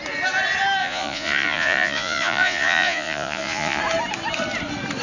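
A horse-race commentator calling the finish in Polish, speaking fast and excitedly without a break.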